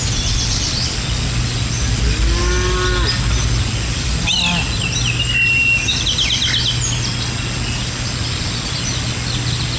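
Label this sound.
cow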